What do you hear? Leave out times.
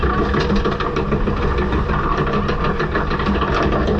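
Log flume boat riding the ride's mechanism with a steady, loud clattering and hum.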